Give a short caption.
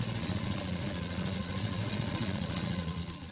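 Seiko Export sewing machine stitching a seam at speed, a fast steady needle chatter.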